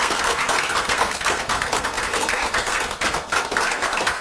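Loud applause from a small group of people, the individual hand claps coming fast and distinct.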